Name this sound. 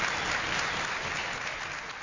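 audience applause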